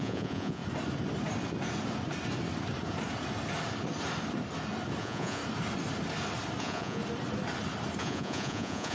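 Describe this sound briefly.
Passenger train rolling into the station: a steady low rumble from the coaches with irregular sharp clicks of wheels passing over rail joints.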